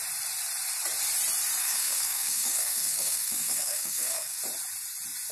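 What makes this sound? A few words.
frying food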